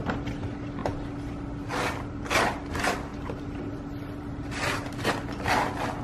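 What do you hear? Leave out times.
Hands pushing and packing chunky bark orchid potting mix into a terracotta pot around the plant's roots: a long run of short, irregular scraping and rustling strokes.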